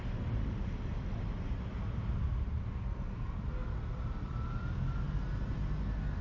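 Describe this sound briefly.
Steady low rumble of road traffic.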